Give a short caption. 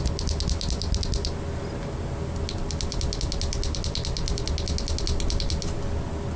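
Lubed linear key switches (Kailh Pro Burgundy stems in Gazzew Bobagum housings) pressed rapidly by hand out of the board.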